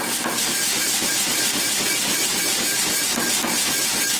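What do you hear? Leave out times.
Power hammer striking a hand-held top tool on a bar of hot steel.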